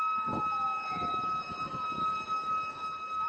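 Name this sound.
siren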